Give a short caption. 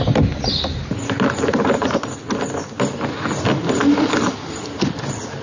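Metal clicks and taps from a socket wrench with an extension turning a 24 mm steering-wheel retaining nut loose on the steering shaft, irregular.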